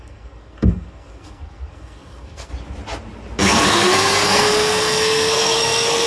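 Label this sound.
power tool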